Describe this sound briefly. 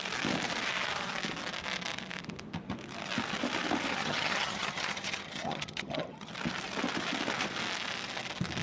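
Fireworks display.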